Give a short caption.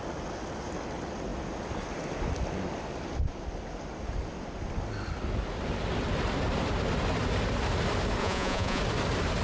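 Rushing river water with wind buffeting the microphone.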